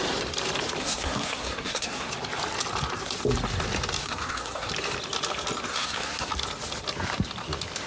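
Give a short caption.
Zwartbles sheep crunching feed pellets and nosing them across a galvanised metal trough: a dense run of small crunches and clicks.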